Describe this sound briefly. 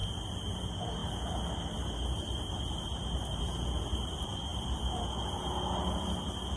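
Cicadas singing in a continuous high-pitched drone that holds steady without a break, over a faint low hiss.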